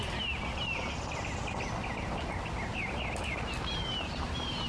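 Birds singing in the trees: a busy run of quick, high, slurred chirps and short whistles, over a steady low rumble.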